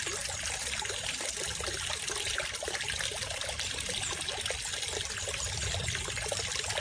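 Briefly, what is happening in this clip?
Small garden fountain spout pouring a thin stream of water into a pond, a steady trickling splash.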